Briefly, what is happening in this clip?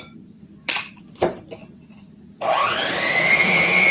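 A few light clicks and taps.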